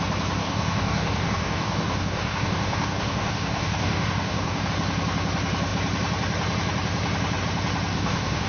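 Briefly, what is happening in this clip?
Stationary engine driving a homemade bandsaw sawmill, running steadily at an even pace with no log being cut.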